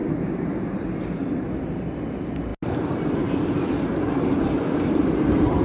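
Steady street traffic noise, broken by a short dropout about halfway through; then a red electric city tram approaches on street rails, its running noise slowly growing louder.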